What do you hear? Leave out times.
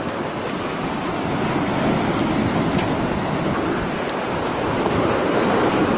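Surf washing over rocks on the shoreline.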